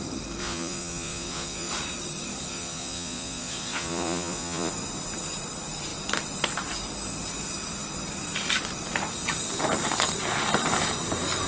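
Gas torch flame hissing steadily while a filler rod is melted onto a steel hammer head, with scattered small crackles and ticks that come more often in the last few seconds.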